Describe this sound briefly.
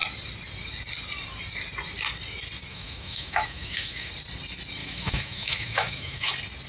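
Mock fish and ginger frying in shallow oil in a pan: a steady high sizzle with scattered pops and crackles of spitting oil.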